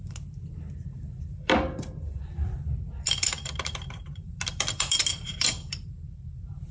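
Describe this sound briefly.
Scattered clicks and clacks of a clear acrylic stamping block and small ink pads being handled on a desk.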